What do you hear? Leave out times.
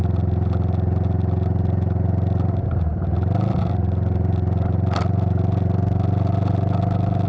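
Motorcycle engine running steadily while riding, its note dipping and picking up again a few times as the throttle eases off and reopens.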